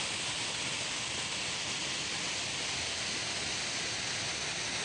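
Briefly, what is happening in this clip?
Steady rush of falling water into a garden pond.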